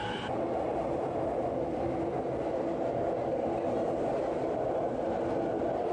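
Electric commuter train moving along a station platform close by: a high wheel squeal that cuts off about half a second in, then the steady rumble and rattle of the cars going past.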